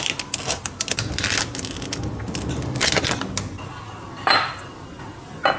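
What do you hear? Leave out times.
Plastic food-prep gloves crinkling and squelching as hands work marinated meat in a glass bowl.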